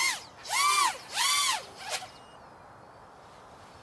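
Racing quadcopter's electric motors whining, rising and falling in pitch three times in quick succession as the throttle is blipped through flips, then much quieter.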